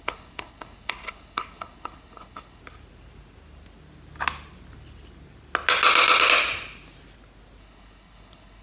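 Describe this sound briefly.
Small plastic and glass clicks and taps from makeup being handled: an eyeshadow palette and a handful of glass nail polish bottles knocking and clinking together.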